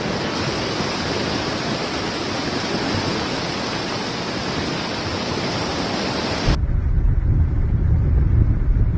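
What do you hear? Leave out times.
Fast, loud floodwater rushing down a swollen creek: a steady, even rush.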